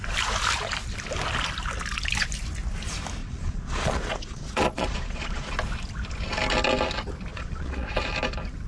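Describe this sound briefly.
Water splashing and sloshing in irregular bursts, from a big hooked carp thrashing at the surface while it is played on a long feeder rod.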